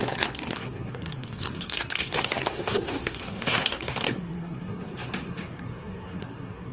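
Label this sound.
plastic wrap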